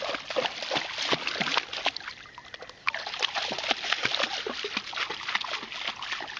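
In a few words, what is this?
dog drinking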